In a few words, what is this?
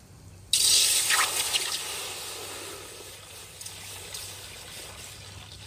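pouring liquid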